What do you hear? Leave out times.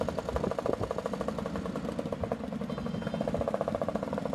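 A stream of vintage Vespa and Lambretta scooters riding past one after another, their small engines buzzing and revving as each one goes by, louder in two waves.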